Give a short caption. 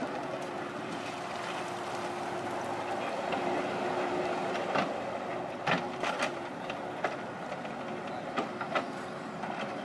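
Kubota KX91-3 mini excavator working: its diesel engine runs steadily, with a faint whine that comes and goes, and repeated sharp knocks and clanks from the working equipment.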